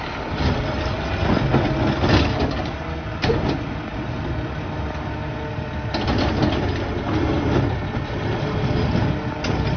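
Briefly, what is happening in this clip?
Mack LR garbage truck with a McNeilus ZR automated side-loader body running while it works curbside carts, with sharp knocks and bangs now and then.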